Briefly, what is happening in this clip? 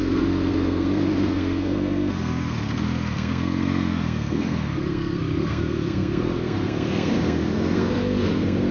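Dirt bike engine running under way, its pitch rising and falling again and again as the throttle is worked and gears are changed.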